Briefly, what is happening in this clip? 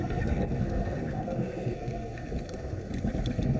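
Muffled underwater noise picked up by a GoPro in its waterproof housing: a steady low rumbling wash of water with scattered faint clicks.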